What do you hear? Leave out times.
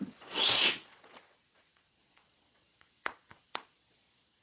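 A man sniffing perfume on his skin.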